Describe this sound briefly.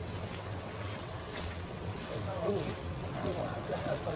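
Forest insects calling in one steady, high-pitched drone.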